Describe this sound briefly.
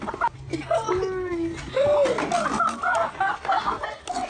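Excited young voices shouting and exclaiming without clear words.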